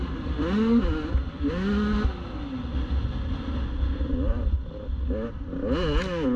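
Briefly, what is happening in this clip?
Dirt bike engine heard from an onboard camera, its pitch climbing and dropping over and over as the throttle opens and closes around a motocross track. A steady low rumble of wind runs underneath.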